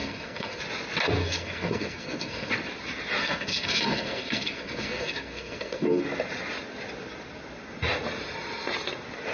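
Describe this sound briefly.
Irregular metallic clicks and clinks of a wrench and steel plugs being worked loose from a rear differential housing, with a few sharper knocks standing out.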